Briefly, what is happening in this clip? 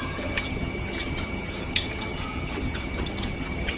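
Close-up eating sounds of a person eating rice and curry by hand: chewing and lip smacks, with scattered irregular clicks.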